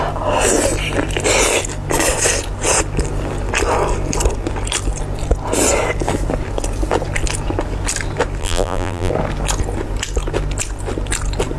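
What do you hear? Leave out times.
Close-miked biting and chewing of a rice-filled blood sausage, with many quick mouth clicks throughout and a steady low hum underneath.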